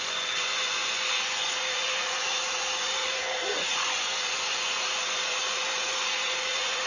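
Revlon Salon hair dryer brush running steadily on its high setting: a continuous rush of air with a constant motor whine.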